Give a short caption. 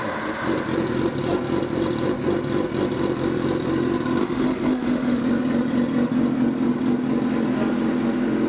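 Suzuki GSX-R 750 inline-four with an aftermarket carbon-fibre exhaust idling.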